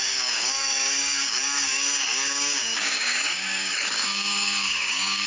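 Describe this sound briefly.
Corded electric drill boring a large hole into a wooden block.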